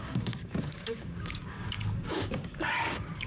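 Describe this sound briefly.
Irregular clicks, knocks and short scrapes of spoons and plates, as food is served and eaten, with a few brief rustles among them.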